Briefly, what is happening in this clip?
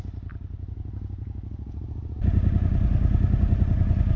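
A Suzuki V-Strom motorcycle engine running, with a steady stream of rapid firing pulses.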